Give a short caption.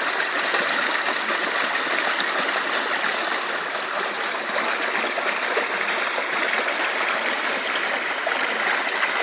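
A stream running steadily: a constant rush of flowing water.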